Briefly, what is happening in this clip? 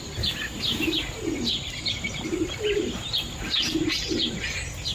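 Many small birds chirping in short, quick notes, with pigeons cooing in low repeated notes through the first two-thirds.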